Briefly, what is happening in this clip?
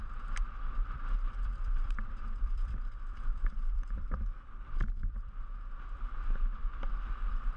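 Wind buffeting a helmet-mounted camera microphone on a fast downhill mountain-bike descent, a heavy steady rumble, with frequent sharp clicks and knocks from the bike rattling over rough dirt.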